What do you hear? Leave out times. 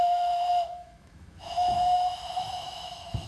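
A person blowing into cupped hands to make a breathy hand whistle: three held hoots at one steady pitch, the first short, the last the longest.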